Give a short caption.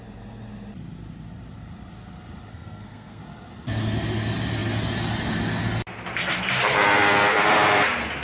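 Heavy diesel trucks, some loaded with sugarcane, running under load, with several short horn toots. The sound changes abruptly several times as one truck clip cuts to the next.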